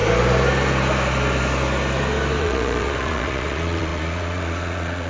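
Diesel engine of a SEPTA city transit bus pulling away from a stop: a low drone that climbs a little in pitch as it picks up speed, then runs steady and fades slowly as the bus moves off.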